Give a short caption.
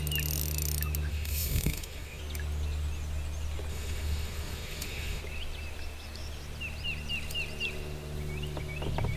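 Songbirds calling with rising whistles and runs of short chirps over a steady low hum.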